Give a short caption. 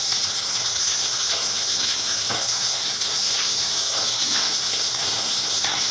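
Minced-meat shami kebab patties shallow-frying in hot oil: a steady, loud sizzle with scattered pops and crackles, over a low steady hum.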